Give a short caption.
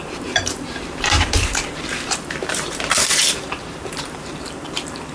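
Eating sounds.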